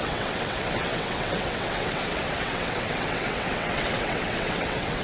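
Shallow creek water running over rocks: a steady, even rush.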